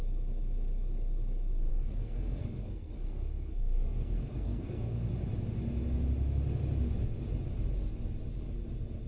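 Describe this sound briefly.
Volvo B9TL double-decker bus heard from inside the passenger cabin.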